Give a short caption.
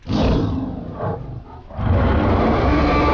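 A loud dinosaur-style roar for a T. rex sock puppet.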